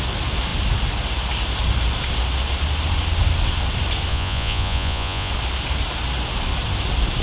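Steady rain-like hiss with a low rumble underneath, even throughout with no separate events.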